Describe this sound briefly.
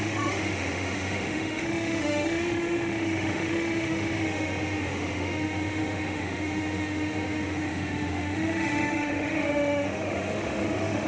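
Komatsu PC200 hydraulic excavator's diesel engine running steadily as it digs and loads earth, its note wavering slightly with the work.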